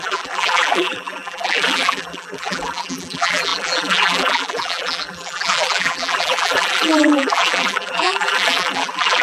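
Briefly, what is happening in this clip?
A kayak moving through shallow river water.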